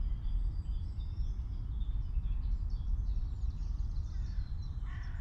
08:59 Berlin, Königsheide, Teich - pond ambience
Deutschland, 1 May, ~09:00